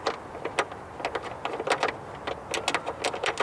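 Small metal clicks and ticks, irregular and about a dozen of them, as a threaded fastener is turned in by hand and worked against a steel mounting bracket.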